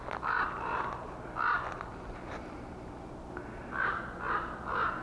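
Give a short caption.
Crows cawing in short runs of harsh calls.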